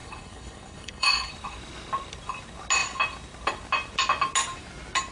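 Metal spoon clinking against glass as dry spice rub is scooped from a glass bowl into a small glass jar: a few single clinks, then a quick run of clinks after about three and a half seconds.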